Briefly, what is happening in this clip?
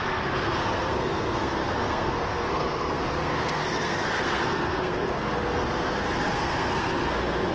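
Racing go-kart engine running continuously on track, heard from the driver's seat.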